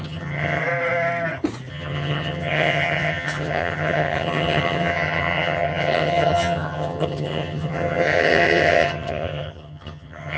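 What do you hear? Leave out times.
A pen full of goats and young kids bleating, many overlapping calls following one another with hardly a pause.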